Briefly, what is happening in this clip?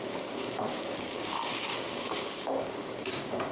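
Black tofu and vegetables sizzling in a wok while a spatula stirs them, with several short scrapes and knocks of the spatula against the pan.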